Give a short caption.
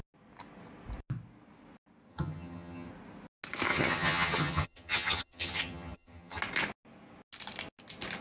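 Packaging and a small object being handled and unwrapped by hand: scattered clicks and taps.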